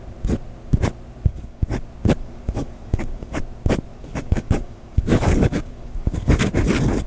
Pen Paper
scribbling on paper with a fountain pen, then flipping a few pages
fountain, ink, paper, pen, scribble, sign, signature, write, writing